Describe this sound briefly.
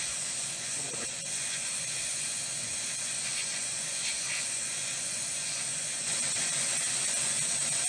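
Hot air gun blowing a steady hiss of hot air onto a circuit board to desolder its soldered-down metal shielding cans.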